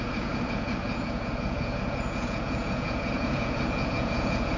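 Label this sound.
diesel locomotive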